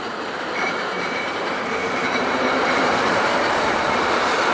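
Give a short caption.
Modern low-floor electric tram passing close by on street track.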